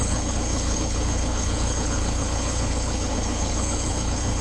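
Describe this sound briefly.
Crickets or other insects trilling steadily at a constant high pitch over a steady low rumble.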